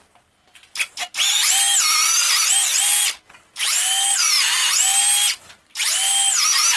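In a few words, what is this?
cordless drill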